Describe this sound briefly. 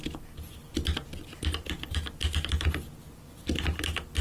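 Fast typing on a GamaKay (Womier) K66 mechanical keyboard with spray-lubed Gateron Red linear switches, set straight on the desk without a deskmat. Rapid runs of keystrokes with a low thud under each press, broken by several brief pauses.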